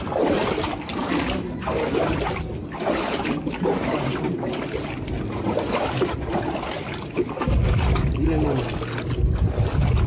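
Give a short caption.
Floodwater trickling and splashing, picked up on a phone's microphone.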